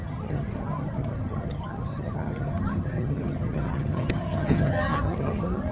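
Spectators talking and calling out at a youth baseball game, with one sharp pop about three-quarters of the way through as the pitched ball smacks into the catcher's mitt, followed at once by a shout.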